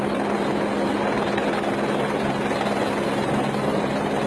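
Light helicopter flying low overhead: steady rotor and engine noise over a constant low hum.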